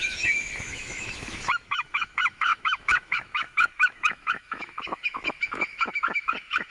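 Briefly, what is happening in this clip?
White-tailed eagles calling.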